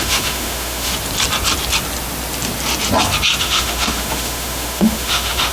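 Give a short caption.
Serrated knife sawing through tenderized round steak on a cutting board: short strokes in several quick runs, a few of them with a knock of the blade against the board.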